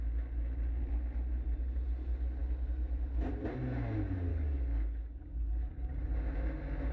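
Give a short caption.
In-cockpit sound of a Honda Civic EG hatchback dirt-track race car.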